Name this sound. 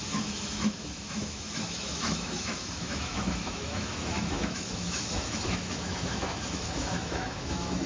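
steam train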